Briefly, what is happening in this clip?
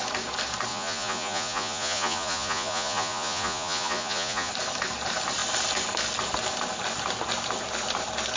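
Stuart model beam engine running steadily on live steam at a gentle speed: a continuous steam hiss with rapid, even ticking beats from the engine.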